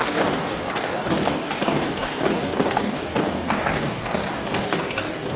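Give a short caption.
A group of scouts clapping in unison in a cheer routine, with thumps.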